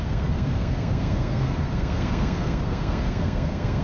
Chemin du Phare, Perros-Guirec, France - Heavy waves and Sea - distant rumble [Ploumanach]
à l'abri du vent entre 2 rochers. Le grondement des vagues au loin.
sheltered from the wind between 2 rocks. The roar of the waves in the distance.
April 2019.